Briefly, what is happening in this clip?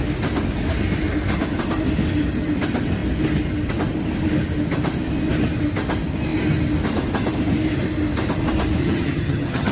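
A freight train's double-stack well cars rolling past close by: a steady rumble with a steady droning tone and irregular clicks from the wheels on the rails.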